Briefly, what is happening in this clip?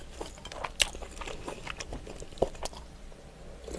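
Close-miked mouth sounds: wet chewing with small smacks and clicks on a bite of scallop.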